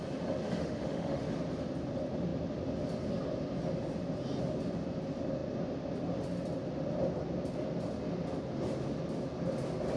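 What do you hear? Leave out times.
Cabin running noise of a Korail Nuriro electric multiple unit at speed: a steady rumble and hum with scattered clicks from the wheels on the track.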